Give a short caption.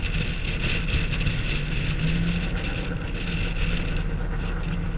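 Car engine idling with a steady low hum, with wind noise rushing over the microphone.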